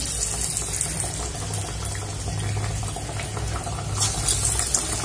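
Hot refined oil in a kadhai sizzling as lumps of chana dal pakora batter are dropped in by hand. The sizzle swells briefly about four seconds in, then cuts out for a moment near the end.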